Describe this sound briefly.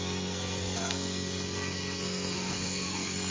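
Small portable air compressor running with a steady hum, feeding a paint spray gun.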